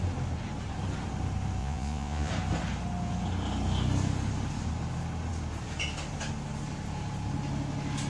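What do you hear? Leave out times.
Engine of a VDL DB300 double-decker bus with Wright Gemini 2 body, heard from inside the cabin while the bus is under way. A steady low drone runs throughout, with short rattles and clicks from the body at several points.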